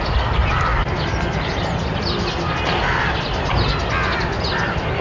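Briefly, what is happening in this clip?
Outdoor background sound: a steady low rumble with many short bird calls over it, crows cawing among them.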